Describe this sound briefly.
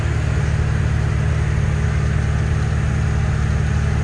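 Diesel engine of the Northern Explorer train idling: a steady, deep, loud hum.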